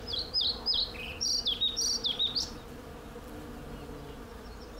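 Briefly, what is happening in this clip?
Hundreds of honey bees foraging together make a steady hum.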